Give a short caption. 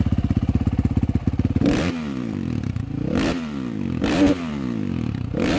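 Pedal-powered rail cart with metal wheels rolling on a short length of track: a rumbling rattle whose pitch rises and falls as it speeds up and slows, with repeated knocks and clatters.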